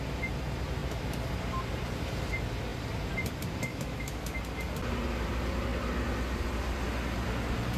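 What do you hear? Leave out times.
Fishing boat's engine running steadily under way, a continuous low drone.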